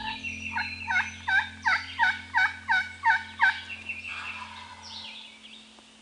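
Turkey yelping: a run of about nine evenly spaced yelps over some three seconds.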